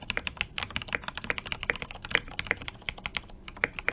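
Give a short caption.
Continuous fast typing on a gasket-mounted Gemini TKL custom mechanical keyboard with a carbon fiber plate, lubed Cherry MX Speed Silver linear switches and tall-profile MG Wahtsy keycaps. It gives a muted, deep keystroke sound, with a couple of brief pauses.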